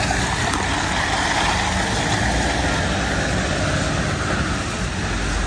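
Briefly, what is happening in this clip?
Engine of a road-washing water truck running steadily, with a steady hiss of its water spray.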